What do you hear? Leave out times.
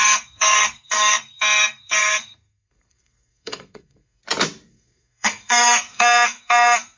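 Simplex mechanical fire alarm horns sounding in alarm in a fast, even pulse, set off by a pulled pull station.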